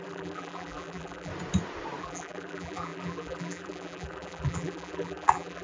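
Computer keyboard typing and mouse clicks: scattered soft key clicks, with two sharper clicks about one and a half seconds in and near the end.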